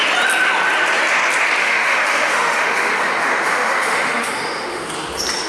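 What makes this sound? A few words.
table tennis ball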